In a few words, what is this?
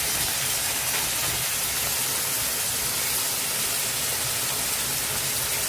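frying food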